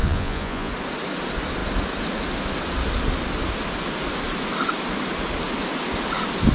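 Wind buffeting the microphone, with low rumbling gusts near the start and a stronger one near the end, over a steady hiss of outdoor night air. Two faint short chirps sound in the second half.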